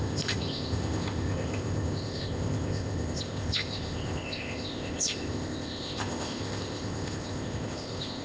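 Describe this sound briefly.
Small birds at a ground feeder: scattered short, high chirps.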